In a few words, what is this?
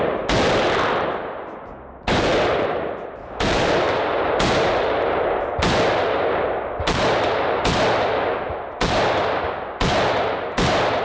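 rifle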